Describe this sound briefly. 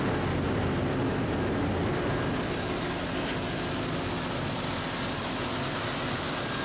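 MTU 12V4000 V12 diesel engine of a 1650 kW generator set running steadily with its cooling fan, a loud even roar. A constant high-pitched whine runs over it.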